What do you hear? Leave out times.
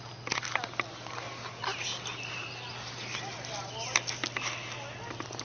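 Footsteps and rustling through tall grass and dry brush, with irregular crackles of twigs underfoot, over a steady low hum.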